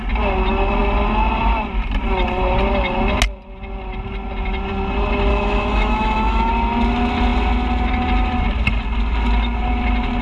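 Side-by-side UTV engine running under throttle, its pitch wavering, then a sharp click and a brief drop in the engine sound about three and a half seconds in before the note climbs steadily again as it accelerates. A heavy low rumble of wind on the microphone runs underneath.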